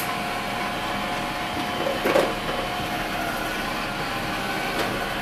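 Roidmi Eva robot vacuum-mop running as it drives along the floor: a steady motor hum with faint whining tones, and a brief knock about two seconds in.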